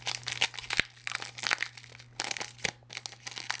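Crinkling of a baseball card pack's wrapper together with the rustle of a stack of trading cards being handled, as a run of irregular crackles.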